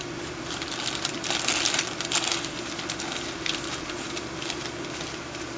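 Light rustling and small taps of leather pieces being handled and moved about on a cutting mat while dyeing, busiest about one and a half to two and a half seconds in, over a steady low hum.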